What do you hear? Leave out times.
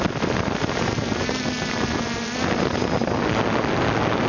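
3DR Solo quadcopter's motors and propellers, heard from the GoPro on board: a steady low hum mixed with loud wind rush over the microphone.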